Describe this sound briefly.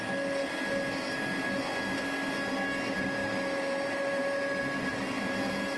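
CNC router spindle on a ShopBot Desktop running steadily, with dust-collection suction, as it cuts a walnut table-leg section turning on a rotary indexing head.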